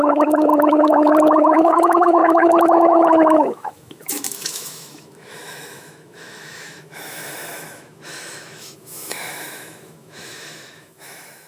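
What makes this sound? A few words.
gargling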